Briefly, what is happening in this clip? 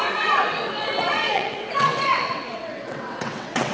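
Basketball dribbled and bouncing on a hardwood gym floor among players' running feet, under indistinct shouting and chatter from players and spectators, echoing in the gymnasium.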